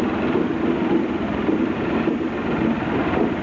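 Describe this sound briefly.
A small garden tractor's engine running steadily as it drives slowly past close by, with crowd chatter underneath.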